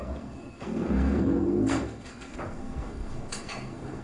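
An apartment front door being opened and then shut, with a low rumbling stretch ending in a knock about two seconds in, followed by a few light clicks.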